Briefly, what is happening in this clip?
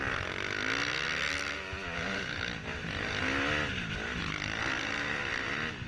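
KTM 250 dirt bike engine heard from the rider's helmet camera, revving hard and falling back again and again through gear changes and over jumps. Wind rushes over the microphone throughout.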